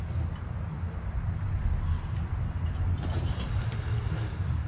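Crickets chirping in an even rhythm, about two chirps a second, over a steady low rumble. There is a single faint click at the start.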